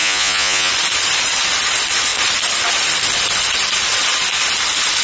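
Oil sizzling and crackling in a frying pan of fried onions with ground chili and turmeric just added, a steady hiss with scattered small pops.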